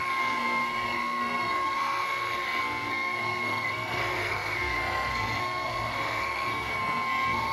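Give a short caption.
DeWalt electric polisher running continuously with a steady high motor whine as its foam cutting pad buffs liquid cutting compound into a car's paint.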